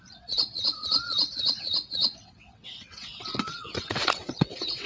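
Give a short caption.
Wild birds chirping and calling.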